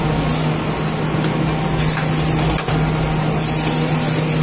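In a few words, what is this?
serving utensils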